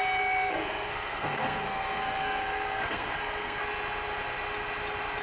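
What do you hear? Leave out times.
Winton E50 hydraulic tube end former running its hydraulic pump with a steady hum.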